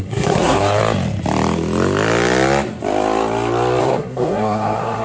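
MRF 140 RC-Z pit bike's 140 cc four-stroke single-cylinder engine pulling away under throttle: the revs climb, drop back, and climb again three times as it shifts up through the gears, and it is quieter near the end as the bike rides off.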